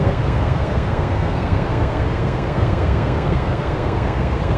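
Steady rush of the Linville River's whitewater, an even roar with no breaks.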